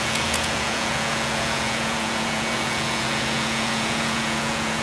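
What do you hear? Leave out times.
A steady mechanical hum from a running motor, with two constant low tones under a light hiss.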